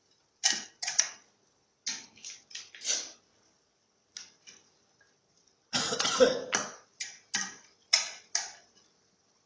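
Metal spatula scraping and knocking against a stainless-steel pan while stirring minced chicken, in short separate strokes, with a louder burst of sound about six seconds in.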